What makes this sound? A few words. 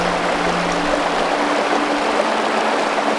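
stream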